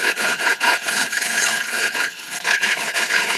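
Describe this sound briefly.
Turning tool cutting into a spinning segmented wooden vase blank on a wood lathe: a continuous rasping, scraping cut full of rapid clicks, dipping briefly a few times.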